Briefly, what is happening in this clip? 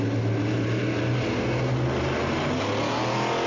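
Dirt late model race car's V8 engine running hard on a qualifying lap, the note rising and falling as it accelerates off the corners and circles the track.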